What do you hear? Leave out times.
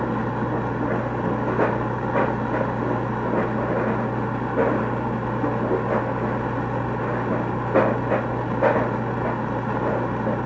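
Gas torch flame burning with a steady hiss, with scattered light clicks and taps throughout.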